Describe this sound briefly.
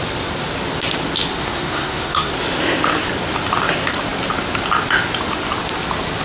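Pembroke Welsh Corgi puppy chewing a treat: faint, irregular crunching clicks, a few louder bites among them.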